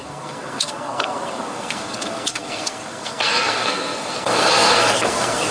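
A few faint, sharp clicks and light handling noise as a camera on a tripod is switched on and handled, over a low steady background hum; the handling grows a little louder for the last couple of seconds.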